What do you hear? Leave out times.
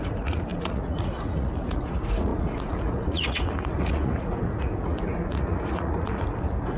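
Alexandrine parakeet cracking and eating seeds at a feeder: irregular small crunches and clicks from its beak throughout.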